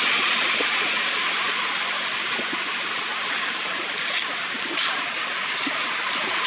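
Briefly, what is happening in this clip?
Steady, even hiss of outdoor background noise.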